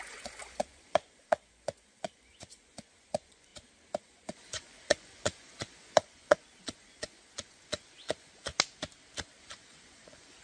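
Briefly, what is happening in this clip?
Chopping.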